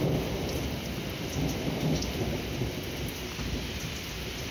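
Thunder rumbling over steady rain. The rumble is loudest in the first couple of seconds, then eases off.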